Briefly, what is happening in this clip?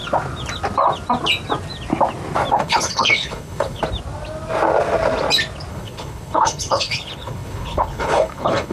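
Mother hen clucking to her chicks in short, irregular runs of clucks, with a few high chick peeps now and then.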